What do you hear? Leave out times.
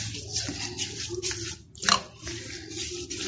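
Blue silicone spatula stirring sugar into wet orange pulp in a glass bowl.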